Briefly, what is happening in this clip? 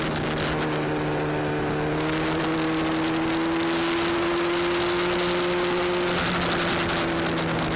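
A vehicle engine running steadily under heavy rushing noise.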